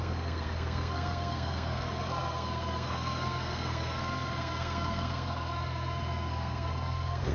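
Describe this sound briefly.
Honda Gold Wing GL1800's flat-six engine idling smoothly and steadily.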